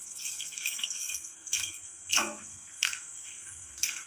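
Milk pouring from a vessel into a steel kadai, the stream tailing off into a few separate drips and small splashes, the loudest about two seconds in.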